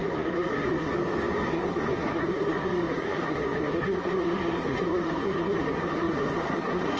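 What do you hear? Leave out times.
Steady loud roar of a commercial Chinese kitchen's wok burners and extractor fans.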